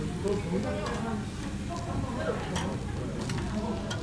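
Soy-marinated pork ribs sizzling on a tabletop charcoal grill, with metal tongs clicking sharply against the grate a few times as the meat is turned.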